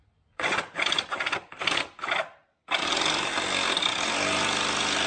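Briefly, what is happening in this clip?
Cordless reciprocating saw cutting a foam fairing block.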